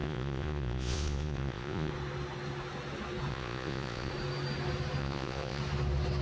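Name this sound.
train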